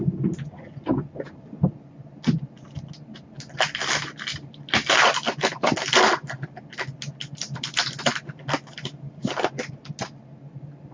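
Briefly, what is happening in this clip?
Trading cards and foil pack wrappers being handled at close range: a scattered run of light clicks and taps.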